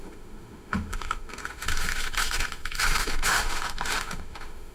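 A foil trading-card pack being opened by hand: the wrapper crinkles and the stack of cards inside rustles and clicks as it is pulled out. There is a dense run of crackling from about a second in until near the end.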